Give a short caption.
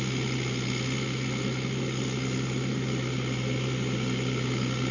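Mahindra 475 DI tractor's four-cylinder diesel engine running steadily while pulling a disc plough.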